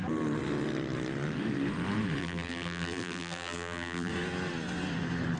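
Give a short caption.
Motocross bike engines revving hard, their pitch rising and falling as the riders work the throttle and shift, with sudden changes in the engine sound a few times.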